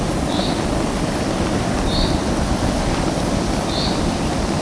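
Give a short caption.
Steady wind buffeting the microphone.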